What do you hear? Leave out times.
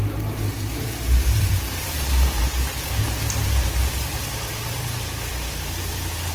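Milagu vadai (urad dal and black pepper fritter) deep-frying in hot oil.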